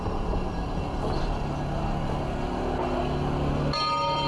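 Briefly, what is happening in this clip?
Slow-moving train running with a low rumble.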